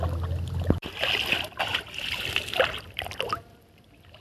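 Shallow water sloshing and dripping in short irregular splashes as a bamboo-framed lift net (sip jal) is worked through it, with a low steady hum in the first second; it goes quiet about a second before the end.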